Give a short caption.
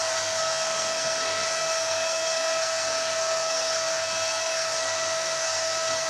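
Steady electric whine inside the cabin of an automated electric shuttle driving at a steady low speed: one constant tone with a weaker tone above it, over an even hiss.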